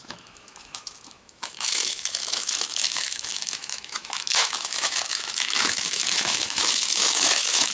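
Plastic shrink-wrap on a Blu-ray case being picked at with a few light clicks, then torn and peeled off with dense crinkling and crackling from about a second in.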